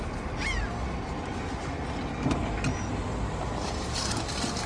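A steady low vehicle rumble heard through an open car window, with a bird's short falling call about half a second in and a few light clicks later on.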